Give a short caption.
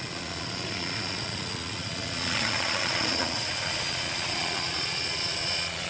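GAUI Hurricane 550 RC helicopter in flight: the electric motor and drive give a steady high whine over the chop of the spinning rotor blades.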